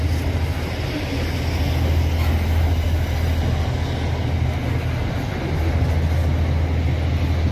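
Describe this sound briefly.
A train running past with a steady low rumble over a constant rushing noise.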